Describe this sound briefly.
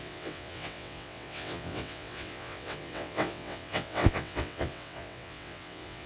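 Hands handling a stack of Digimon trading cards: scattered soft flicks and taps of card against card and on a wooden table.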